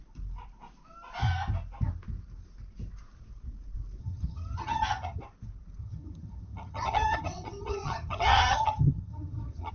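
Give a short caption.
Chickens clucking.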